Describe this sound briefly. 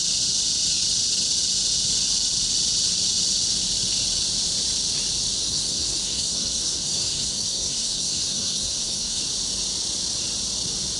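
A dense chorus of summer cicadas shrilling steadily and high-pitched.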